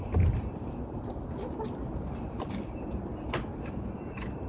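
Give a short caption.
Chickens clucking in their run.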